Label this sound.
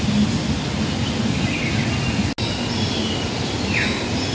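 bird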